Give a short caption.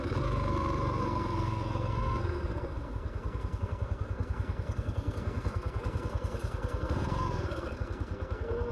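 Motorcycle engine running at low speed with a steady low pulsing beat.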